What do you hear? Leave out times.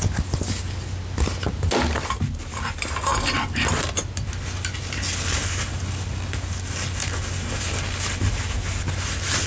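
Close-miked unboxing handling sounds: packaging crinkling and rustling, with sharp clicks and taps.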